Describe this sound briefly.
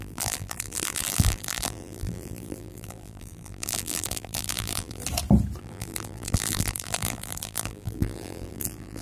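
A hockey card pack's wrapper being torn open and crinkled, in several short bursts of tearing and rustling, with light clicks of cards being handled between them.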